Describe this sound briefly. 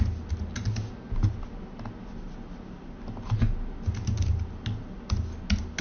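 Typing on a computer keyboard: irregular key clicks, some in quick runs of several strokes.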